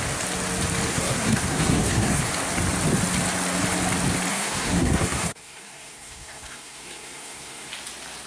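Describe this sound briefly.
Heavy monsoon rain pouring.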